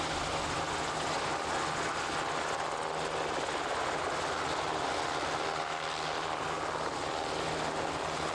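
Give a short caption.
UH-60J rescue helicopter hovering low: steady, loud rotor and twin-turbine engine noise.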